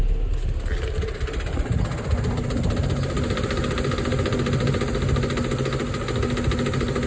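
Car engine idling steadily, with a fast, even ticking.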